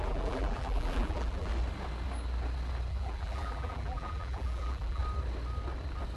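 A steady low rumble with hiss. From about three and a half seconds in, a vehicle's reversing alarm beeps about twice a second.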